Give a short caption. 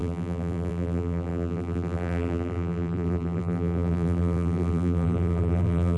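Chevrolet Silverado pickup driving at town speed, heard inside the cab: a steady low engine hum over road noise.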